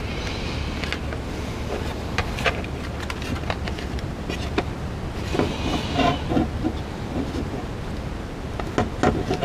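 Plastic telescope hand controller being handled and opened: scattered clicks and short rustles of its plastic case, cable and circuit board, with one sharper click about nine seconds in.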